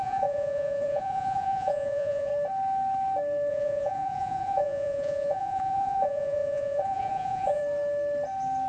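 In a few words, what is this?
level crossing alarm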